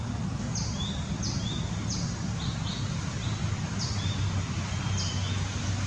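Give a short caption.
Outdoor ambience.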